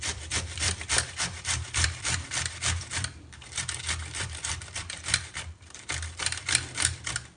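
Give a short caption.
Cauliflower florets rubbed hard against the coarse side of a stainless steel box grater.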